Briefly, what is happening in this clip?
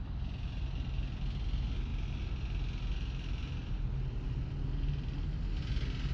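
Steady low rumble of city traffic noise.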